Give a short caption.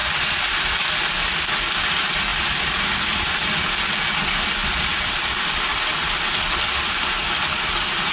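Sliced ham sizzling as it fries in a nonstick frying pan.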